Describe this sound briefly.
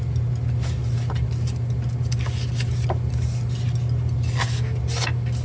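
Paper sheets of a sticker book rustling and flicking as pages are lifted and turned, a handful of short crisp sounds over a steady low hum.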